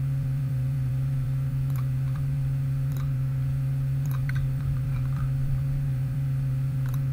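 Computer mouse clicking a handful of times, faint and short, as items are picked from a drop-down menu, over a steady low electrical hum from the recording setup.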